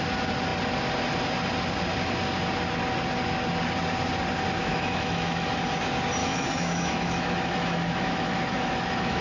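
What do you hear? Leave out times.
HOLZTEK TECTRA 328 CNC panel saw running, a steady machine hum with a constant whine.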